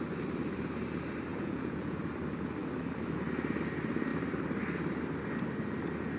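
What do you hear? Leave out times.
Several CH-47 Chinook helicopters running on the ground with their tandem rotors turning, a steady, loud rotor and turbine drone.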